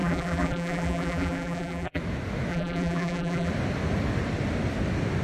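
Steady surf breaking on a sandy beach, with wind rumbling on the microphone. The sound drops out for an instant about two seconds in.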